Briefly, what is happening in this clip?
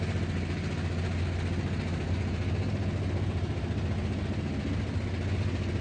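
Motorboat engine running steadily under way, a constant low drone heard from on board the wooden river boat.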